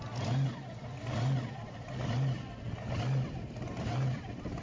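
Supercharged V8 of a 1957 Chevy pro-street car running at a low, rough idle with a heavy rhythmic lope, surging about once a second as the car creeps forward.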